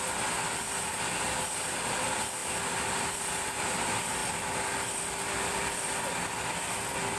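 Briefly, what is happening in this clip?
Band sawmill machinery running steadily with a constant whine.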